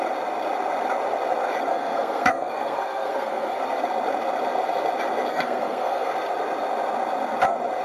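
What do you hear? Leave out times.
Steady underwater noise from a diving job at a ship's hull, with scattered sharp clicks.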